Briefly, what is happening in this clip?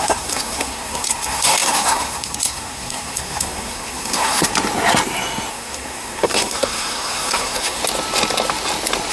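Scattered small clicks, taps and rustling of hand work: screws being started by hand into the plastic housing of a replacement blower motor under a car dashboard. The clicks come at irregular spacing, not as a steady ratchet rhythm.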